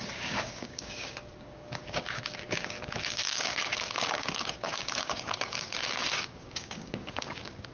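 Plastic wrapping crinkling and crackling as trading cards are handled, loudest through the middle stretch of a few seconds.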